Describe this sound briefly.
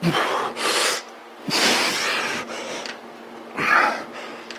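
A man breathing hard from exertion during a heavy set of one-arm dumbbell curls.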